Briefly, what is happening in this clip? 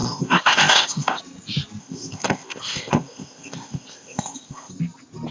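Scattered light clicks and taps, irregular, like a computer mouse and keyboard being used.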